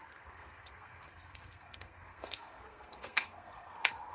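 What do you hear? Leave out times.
Footsteps crunching through dry leaves, twigs and debris: irregular sharp crackles and snaps.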